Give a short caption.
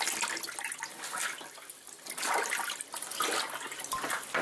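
Water in the wash tub of a Panda B45 portable twin-tub washer, dripping and splashing in small, irregular bursts, the fill water just shut off.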